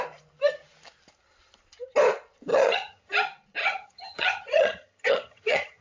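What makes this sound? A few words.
dog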